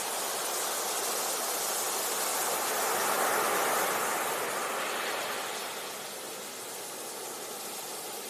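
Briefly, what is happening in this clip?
Ocean surf.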